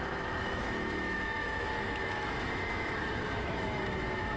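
Lamborghini Gallardo LP560-4's V10 engine running at fairly steady revs, heard from inside the cabin over road noise; its note drops slightly near the end.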